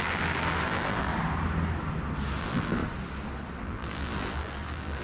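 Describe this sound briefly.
Motor vehicles passing close by on a road, one after another.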